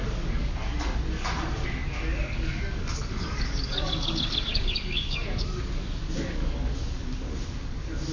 Maribor, Nova vas, Stantetova ulica - residential area ambience
ambience between two blocks of buildings. nothing special happened, which is nice sometimes.
(SD702 DPA4060)